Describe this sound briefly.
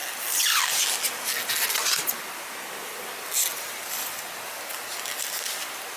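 Stiff printed art cards sliding against one another as they are flipped through one at a time in gloved hands.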